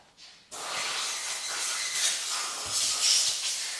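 A loud steady hiss, like rushing air or rubbing, starts abruptly less than a second in and carries on.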